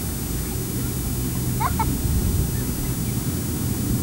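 Outdoor ambience with a steady low rumble, and a couple of short rising bird chirps about two seconds in.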